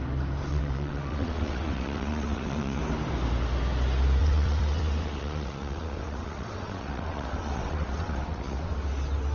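City street traffic, a motor vehicle's engine rumbling loudest about halfway through. Near the end comes one sharp click as the payphone handset is handled.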